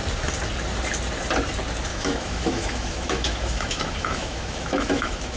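Light rain falling: a steady faint hiss with single drips ticking irregularly, roughly once a second.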